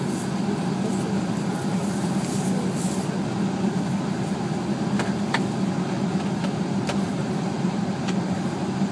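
Steady low hum of a vehicle idling, with a few faint clicks in the middle.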